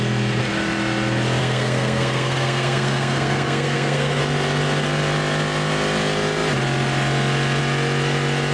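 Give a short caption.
Corvette C6.R GT race car's 5.5-litre V8 at full race pace, heard onboard. The engine note climbs through the gears and drops sharply at each shift.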